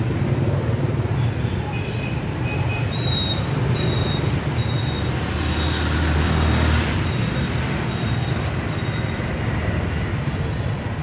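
Steady street traffic rumble, with one vehicle passing closer and louder about five and a half to six and a half seconds in.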